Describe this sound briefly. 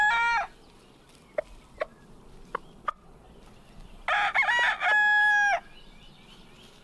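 Chickens.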